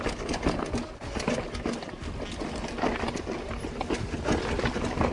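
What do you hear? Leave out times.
Lapierre Zesty full-suspension mountain bike clattering down a rocky trail: tyres crunching over gravel and stone while the frame and chain rattle. Irregular sharp knocks from rock impacts run throughout.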